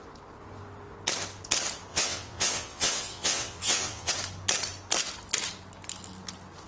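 Tokyo Marui Night Warrior gas blowback airsoft pistol firing eleven sharp shots in steady succession, a little over two a second, emptying its magazine. Two fainter clicks follow near the end.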